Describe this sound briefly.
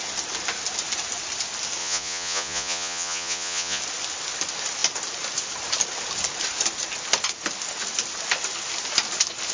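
Hail and rain falling on a wooden porch deck and concrete walkway during a thunderstorm. A steady hiss is thick with sharp ticks and clicks of half-inch to one-inch hailstones striking.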